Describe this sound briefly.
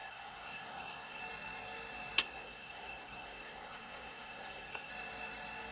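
A Conner 40 MB SCSI hard drive spinning up.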